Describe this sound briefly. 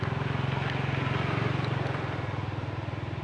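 Motorbike engine passing.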